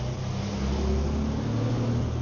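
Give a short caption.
A motor vehicle driving past on the street.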